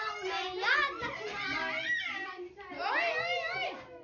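Children's high-pitched voices talking and calling out while they play.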